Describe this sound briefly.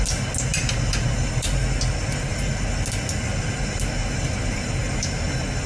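Egg-dipped bread slices laid one at a time into hot oil in a wok.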